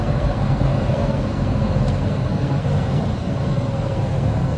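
Steady rumble of a car's engine and tyres on the road, heard from inside the cabin of the moving car.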